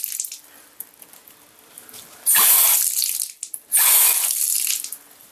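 Water rushing from a bathtub faucet spout and shutting off cleanly: the flow cuts off within the first half second, then is turned on and off twice more in bursts of about a second. Each time the water stops completely, the sign that the newly repaired faucet valve now seals.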